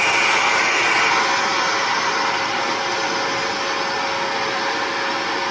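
Small handheld vacuum cleaner run in reverse as a blower, a steady whooshing motor noise with a constant whine, blowing cold air on a 3D printer's hot end to force a thermal runaway shutdown. It eases slightly about one and a half seconds in.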